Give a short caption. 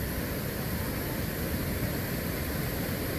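Steady rush of waterfalls pouring into a pool and fast-flowing river water: an even, unbroken noise with a strong low rumble.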